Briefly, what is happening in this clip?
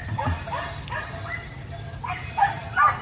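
Hunting dogs yelping rapidly in short, high-pitched yelps.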